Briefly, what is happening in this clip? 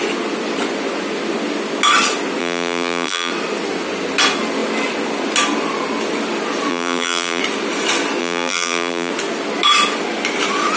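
A metal-headed vegetable masher knocking against the inside of a pressure cooker pot while mashing soft-boiled vegetables.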